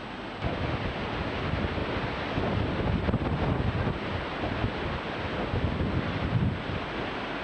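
Water of a small mountain stream rushing over boulders into a pool, a steady loud rush that steps up about half a second in, with wind buffeting the microphone.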